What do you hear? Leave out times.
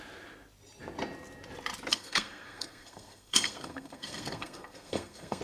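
Irregular metallic clinks and scraping as the rear wheel axle of a Royal Enfield Classic 350 is drawn out through the wheel and its spacers.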